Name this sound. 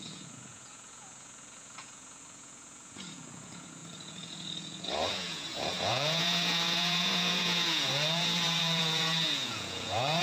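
chainsaw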